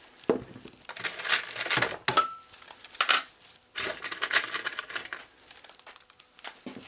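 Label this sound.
cordless drill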